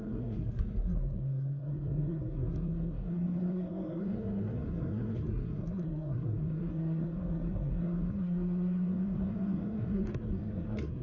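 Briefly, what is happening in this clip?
A 2013 Kia cee'd JD's 1.4 CVVT four-cylinder petrol engine at full-throttle acceleration, heard inside the cabin.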